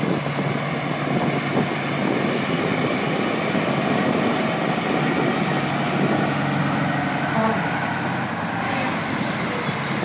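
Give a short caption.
Diesel engines of big-rig trucks, among them a Kenworth and a Peterbilt prime mover, running steadily as the trucks drive slowly past one after another; the deep engine note changes as one truck gives way to the next.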